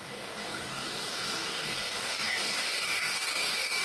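Electric 1/8-scale RC buggies running on the track: a steady hiss with a thin high whine from the electric motors and drivetrain that comes in about halfway through and grows louder as a buggy passes close.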